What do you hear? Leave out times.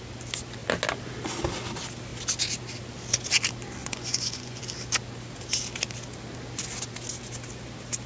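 Small paper raffle tickets being folded and dropped into an empty cardboard box: faint, scattered crisp paper rustling and creasing, with a few sharper clicks.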